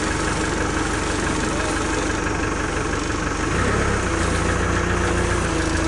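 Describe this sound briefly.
Diesel engine of a JCB backhoe loader running steadily at idle.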